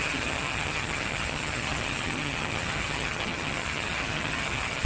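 Angle grinder with a thin cut-off disc cutting into the end of a steel bar: a steady hissing grind with a thin high whine running through it.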